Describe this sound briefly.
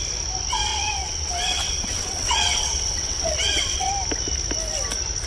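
Forest ambience: a steady high insect drone over a low rumble.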